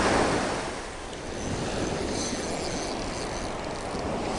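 Surf washing up on the beach with wind on the microphone, loudest at the start. From about two seconds in, a faint high-pitched whine sits on top of it.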